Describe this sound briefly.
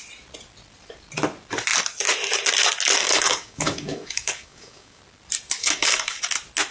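Foil trading-card booster pack wrapper crinkling and tearing as it is opened, in several bursts of rustling.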